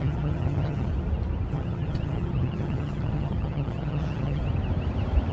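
City street background with a steady low traffic rumble, and a rapid string of high, repeated chirps through the second half.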